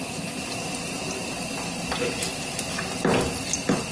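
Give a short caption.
Apple fritter batter frying in a pot of hot oil: a faint steady sizzle broken by scattered sharp pops and clicks.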